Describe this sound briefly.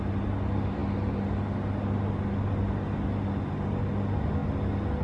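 Steady low hum with a hiss over it, an unchanging background noise.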